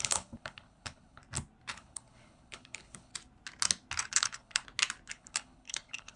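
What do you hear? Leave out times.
LEGO plastic bricks and plates clicking, rattling and snapping together on a hard tabletop as pieces are picked up, sorted and pressed into place. The clicks come irregularly.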